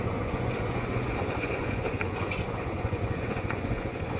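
Royal Enfield Classic 500's single-cylinder engine running steadily, engine braking down a dirt-track descent, with a few light clicks.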